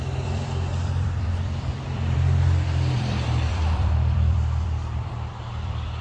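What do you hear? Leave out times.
A motor vehicle's engine running close by.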